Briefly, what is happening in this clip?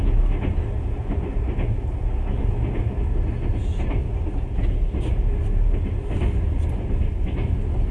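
Passenger train running along the line, heard from inside the carriage: a steady low rumble of wheels on rails, with scattered faint clicks.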